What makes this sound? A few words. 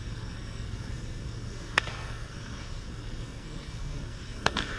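baseball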